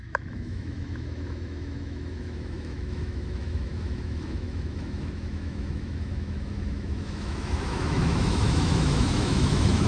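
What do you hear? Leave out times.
Touchless automatic car wash machinery running: a steady motor and pump hum.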